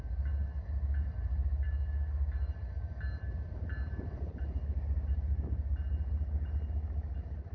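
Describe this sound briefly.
CSX GE diesel locomotives rolling slowly past with a deep, steady engine rumble.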